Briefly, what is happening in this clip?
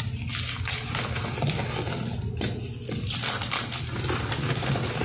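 Hands crushing and crumbling dry, crunchy powder blocks, some made with cornstarch: a continuous crackling crunch with many sharp snaps, broken by a few short pauses.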